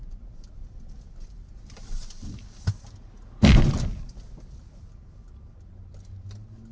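A motorcycle crashes into the front of the car: one loud, sharp impact about three and a half seconds in, fading out over about half a second. The car's engine and road noise run steadily underneath, with a few smaller knocks just before the crash.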